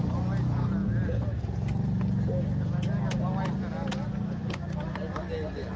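Heavy knife striking fish and a wooden chopping block, a series of sharp knocks at irregular intervals. Under them run a steady low engine drone and background voices.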